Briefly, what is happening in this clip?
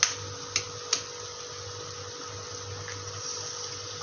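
Cauliflower masala frying in an aluminium kadai, a steady quiet sizzle over a faint hum.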